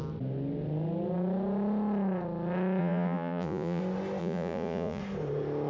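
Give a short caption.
Cars accelerating past one after another, engines revving, the pitch jumping and bending several times as each one pulls away.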